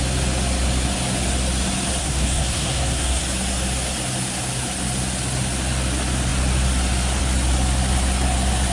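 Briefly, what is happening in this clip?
Diesel locomotive hauling a Network Rail train of tank wagons slowly past, its engine running steadily with a low hum under the rolling noise of the wheels.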